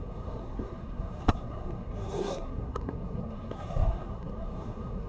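Water splashing and handling noises as a large pike is held by the gill alongside a float tube, with a sharp click about a second in and a couple of short rushes of splashing after it.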